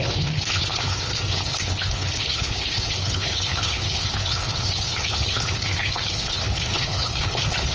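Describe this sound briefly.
Sesame-coated chicken mince patties deep-frying in hot oil: a steady sizzle full of small crackling pops, the sesame seeds popping in the oil.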